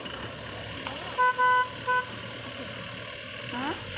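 A jeep's horn honking three times about one and a half seconds in: a short beep, a longer beep, then another short one.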